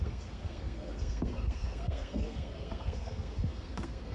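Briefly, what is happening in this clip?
Riverside ambience: a low rumble, several sharp knocks, faint distant voices and small bird chirps.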